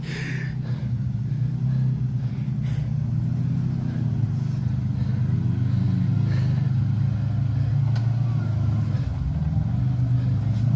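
Off-road vehicle engine running at low revs while crawling, a steady low drone with small rises in pitch as the throttle is eased on.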